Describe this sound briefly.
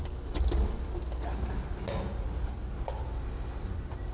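Scattered light clicks and knocks as a model steam locomotive is set down and positioned by hand on a tabletop.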